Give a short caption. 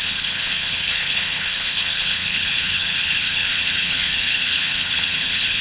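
Pressure-washer jet spraying steadily onto a fiberglass boat deck to blast off old vinyl wrap adhesive: a continuous hiss, with a steady low hum underneath.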